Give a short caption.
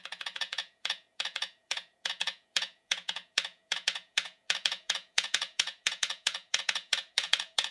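Roccat Vulcan TKL Pro keyboard with Titan Switch Optical linear switches.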